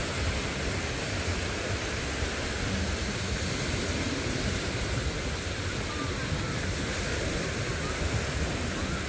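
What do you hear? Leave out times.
Steady rushing noise of wind on the microphone mixed with small waves breaking at the shoreline of a beach.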